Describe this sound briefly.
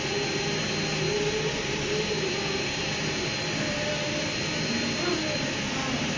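Electric micromotor handpiece driving an FUE extraction punch, running steadily with a whirring hiss and a thin, steady high whine.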